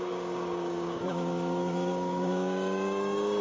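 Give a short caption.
Yamaha YZF-R6 (2019) inline-four engine through an Akrapovic megaphone slip-on exhaust, on the move.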